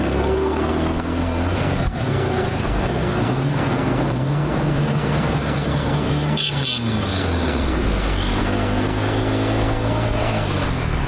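Dayun motorcycle engine running under way, its pitch dipping about six and a half seconds in and climbing again as it changes speed, with a short horn toot at about the same moment.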